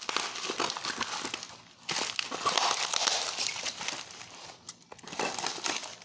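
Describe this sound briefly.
Plastic packaging crinkling in bursts as it is pulled off newly unboxed ceramic plates, with the plates clinking against each other now and then.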